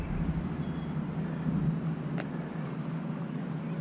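Electric RC Tiger Moth biplane's motor and propeller droning faintly and steadily from a distance, with a low wind rumble on the microphone that dies away in the first couple of seconds.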